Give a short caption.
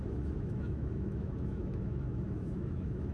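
Loud, steady low rumble inside the cabin of a Boeing 787-10 during landing.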